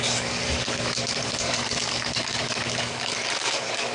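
Plastic fish-shipping bag crinkling and crackling as it is handled, in irregular sharp ticks. Under it runs a steady low electrical hum.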